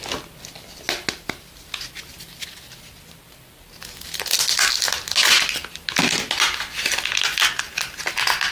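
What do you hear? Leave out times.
Thin plastic toy wrappers and surprise-egg capsules being handled and opened: spells of tearing and crinkling plastic.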